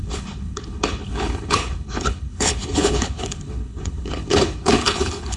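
Long cardboard box being opened by hand: rubbing and scraping of the lid and flaps, with scattered clicks and two sharp snaps just under five seconds in.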